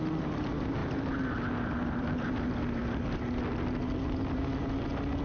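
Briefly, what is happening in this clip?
Club 100 racing kart's two-stroke engine, recorded on board, revving up and down several times as the kart accelerates and brakes around the lap.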